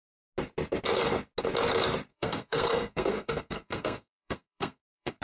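Hands handling BN-1-003 signal lanterns at their reflector heads: a run of irregular clicks and scraping rustles. They start about half a second in and thin out to a few separate clicks near the end.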